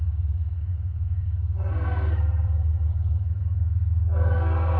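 Approaching diesel freight locomotive's air horn sounding two blasts, a short one and then a longer one, over a steady low rumble.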